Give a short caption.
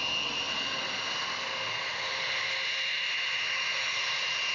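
Twin turbofan engines of an Airbus A321 airliner running at taxi power.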